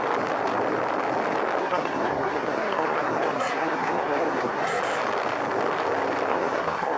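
Steady wind rushing over a helmet-mounted camera's microphone at riding speed, with the motorcycle's engine faint underneath.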